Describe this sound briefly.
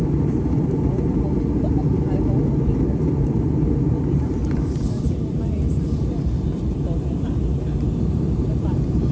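Steady jet airliner cabin noise in flight: a constant low roar of the engines and airflow heard inside the passenger cabin.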